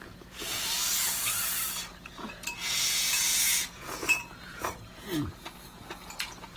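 Two long slurps of hot noodle soup, each lasting about a second, followed by light clicks of chopsticks and bowls.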